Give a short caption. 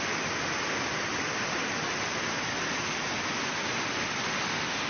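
Steady rushing of muddy floodwater in heavy rain: an even, unbroken noise that does not rise or fall.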